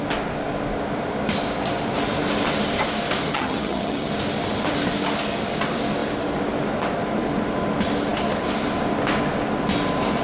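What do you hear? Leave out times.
Food-factory production-line machinery running steadily in an ice cream plant: a constant machine hum with a few steady tones.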